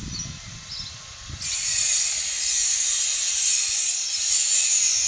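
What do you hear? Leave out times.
Tool work heard off camera.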